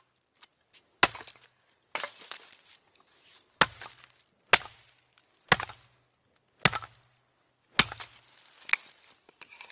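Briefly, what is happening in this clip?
Axe chopping wood.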